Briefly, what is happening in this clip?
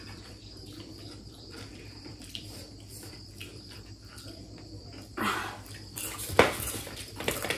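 Forks clinking and scraping on plates as two people eat noodles: many small, irregular clicks.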